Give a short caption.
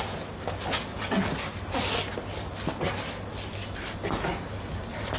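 Two men grappling on the ground: scuffling of clothes and bodies against the pavement, with strained grunts and short gasps of effort.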